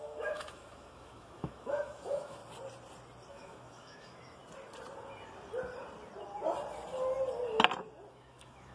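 Background animal calls: a few short, wavering, drawn-out cries recurring every couple of seconds. There is a faint knock early on and a sharp knock just before the end, the loudest sound here.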